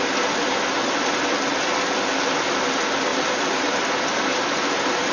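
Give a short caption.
Heavy rain falling steadily: an even, unbroken rushing hiss that does not change.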